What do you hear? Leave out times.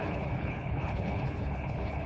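Steady running rumble of a moving train, heard from inside the carriage.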